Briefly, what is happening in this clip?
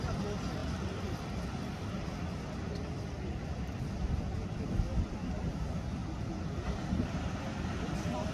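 Steady noise of ocean surf breaking on the shore, with wind buffeting the microphone in a low rumble and faint distant voices.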